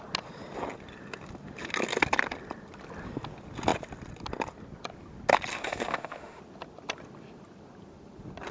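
Boots crunching and scraping over snow-covered rocks and gravel, with scattered sharp clicks and knocks of stone and gear and several louder crunches spread through.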